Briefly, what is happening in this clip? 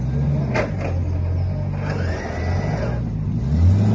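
Old Land Rover Discovery's engine working under load as it tows a stuck Mitsubishi Shogun through deep floodwater on a tow rope: a steady low engine note.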